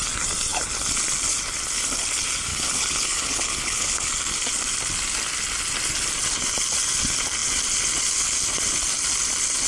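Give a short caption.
Pork tenderloin frying in a pan, its fat rendering: a steady high sizzle with scattered pops, and a couple of low thumps.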